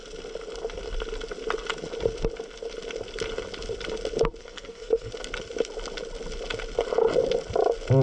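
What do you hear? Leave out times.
Underwater sound on a spearfishing dive.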